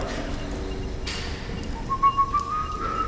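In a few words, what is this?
welding cart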